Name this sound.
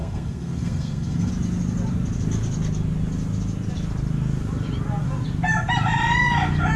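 rooster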